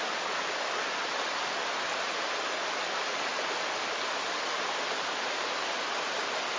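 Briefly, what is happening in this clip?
Cascade of a mountain stream pouring over rocks into a pool: a steady rush of falling water.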